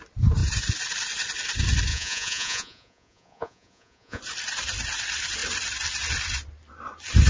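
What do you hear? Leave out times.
A toothbrush scrubbing small plastic toy truck parts in soapy water, close up, as a steady bristly hiss.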